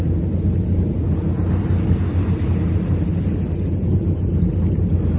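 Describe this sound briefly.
Wind buffeting the microphone and choppy sea waves slapping against a boat's hull, over a steady low hum.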